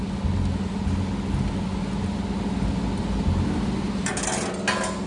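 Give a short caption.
CNC 3D wire-bending machine at work, bending a 7 mm steel rod. Its drives give a steady hum, and the bending head and clamps make sharp metallic clanks and clicks in several groups.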